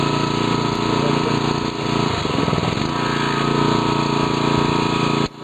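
Hydraulic rescue tool's engine-driven power unit running steadily under load while a spreader works on a car's door pillar. It drops out for a moment near the end.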